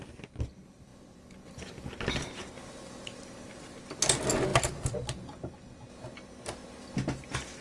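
Paper and small craft tools being handled off-camera: scattered clicks, knocks and rustles, with the loudest cluster a little past halfway.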